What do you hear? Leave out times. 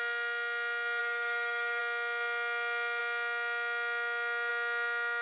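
ACA Cyclone dual-tone outdoor warning siren sounding a steady chord with its top cover missing.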